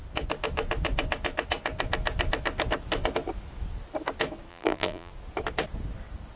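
Hammer tapping on a wooden block set on a new cylinder liner in a tractor's cast-iron engine block, driving the liner down into its bore. There is a fast run of light taps, about nine a second, for some three seconds, then a pause and three short groups of two or three harder blows, each with a short ring.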